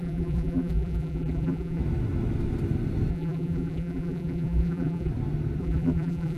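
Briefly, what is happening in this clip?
Steady low rumble and hum inside the cabin of a Boeing 737-800 taxiing, its CFM56-7B turbofan engines at low taxi power.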